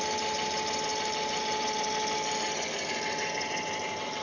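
Electric motor driving a boat's sail drive unit, running steadily with a constant whine. The sail drive's gearbox has no oil in it yet, which leaves it making some noise.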